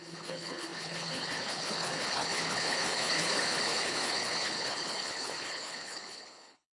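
Insects chirping in a fast, even pulse of about five chirps a second over a steady hiss, swelling in and then fading out.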